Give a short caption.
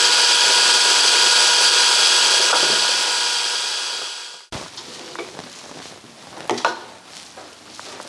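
Electric drill spinning a mixing paddle in a steel bucket, stirring a milky batch of water-mixed machine coolant.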